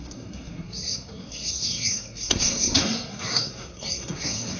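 Budgerigars chirping in short high calls, with wings flapping and a couple of sharp knocks about two and a half and three seconds in.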